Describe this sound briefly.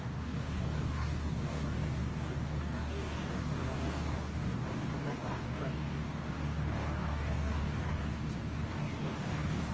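Sightseeing boat's engine droning steadily, with wind rushing over the microphone and water washing past the hull. Faint passenger voices come and go.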